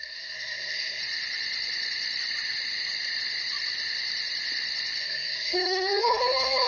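Night insect chorus, a steady high-pitched trilling with a fast pulse. About five and a half seconds in, an animal's long howl starts and steps up in pitch partway through.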